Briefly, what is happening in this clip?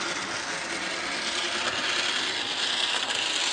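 Bachmann HO-scale DeWitt Clinton model locomotive running around a loop of sectional track: a steady light whir and rattle of its small motor and wheels on the rails that swells and eases gently as it circles.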